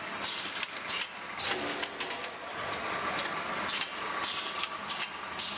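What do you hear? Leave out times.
Automatic vacuum brick-pack packaging machine running.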